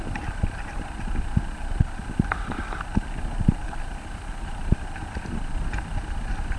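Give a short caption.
Stream water heard underwater through a camera's waterproof housing: a steady, muffled rumble with frequent sharp clicks and knocks.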